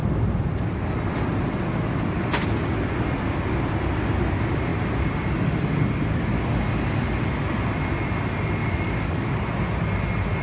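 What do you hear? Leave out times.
Steady rumble and hiss of a Boeing 777-300 airliner cabin in flight, from the engines and airflow, with a few faint clicks.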